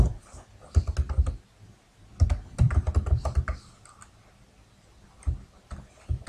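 Computer keyboard typing: quick runs of keystrokes for about four seconds, then a few scattered key clicks, one sharper click near the end.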